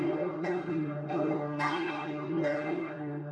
vianden, bell tower
Inside the bell tower of Vianden.
First recording - the bells starting one after the other until they all play and finish together.
Vianden, Glockenturm
Im Glockenturm von Vianden. Erste Aufnahme - die Glocken beginnen eine nach der anderen bis alle zusammen klingen und zusammen aufhören.
Vianden, clocher
À l’intérieur du clocher de l’église de Vianden.
Premier enregistrement – les cloches se lancent les unes après les autres puis jouent et s’arrêtent ensemble.
Project - Klangraum Our - topographic field recordings, sound objects and social ambiences
Vianden, Luxembourg, 4 August 2011, ~14:00